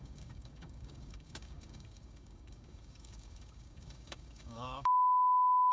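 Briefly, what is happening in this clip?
Steady low rumble of tornado winds buffeting a car, heard from inside the cabin.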